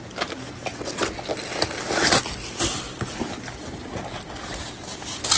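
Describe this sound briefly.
Intermittent rustling and crinkling of tissue paper and plastic wrapping as a leather backpack is handled, with a few louder crinkles along the way.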